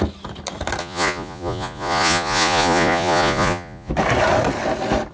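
A cardboard collectible box being opened and its clear plastic display tray slid out and handled: a run of sharp clicks and crinkling plastic, busiest about two to four seconds in.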